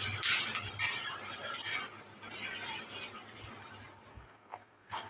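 Sliced onion, carrot and cabbage sizzling in a wok while a spatula stirs and scrapes them against the pan, with a few sharp scrapes in the first half. The sizzle and stirring fade out in the last couple of seconds.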